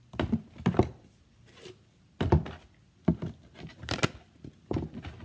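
Small painting canvases being handled and set down into a plastic tub: a series of about six separate knocks and clatters.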